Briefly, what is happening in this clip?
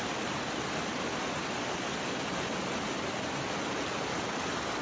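Water of a shallow rocky stream rushing over boulders and a small cascade: a steady, even rush with no breaks.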